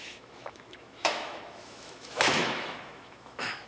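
A PXG 0317 ST forged blade eight iron strikes a golf ball off a hitting mat, and the ball smacks into the simulator's impact screen. This is one sharp crack with a short ringing tail, the loudest sound, about two and a half seconds in. A lighter sharp knock comes about a second in.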